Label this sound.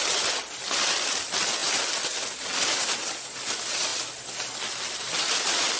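footsteps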